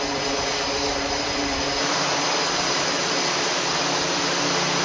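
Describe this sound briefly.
Twin turboprop engines of an E-2 Hawkeye running steadily on the catapult, a drone of even propeller tones.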